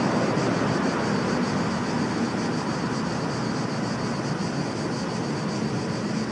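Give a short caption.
Cicadas shrilling steadily under a constant hiss of outdoor noise.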